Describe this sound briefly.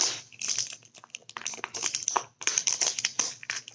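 Plastic packaging of a Pick Me Pop blind toy being squeezed, twisted and crushed in the hands: a run of uneven crinkling and crackling as it resists being opened.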